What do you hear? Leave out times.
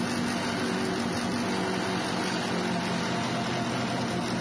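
A grass chopper driven by a small 6.5 hp petrol engine, running loudly and steadily while chopping grass stalks into fine pieces.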